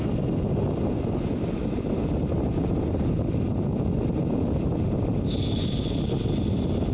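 Steady loud rumble inside a Z20900 RER C train standing at an underground platform, with a high hiss that starts about five seconds in and cuts off sharply about two seconds later.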